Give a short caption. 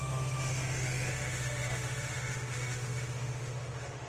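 Diesel locomotive hauling a passenger train as it approaches and passes.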